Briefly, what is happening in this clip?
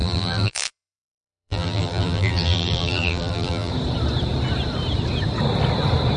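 Marsh ambience: insects chirring in a steady high drone over a low background rumble.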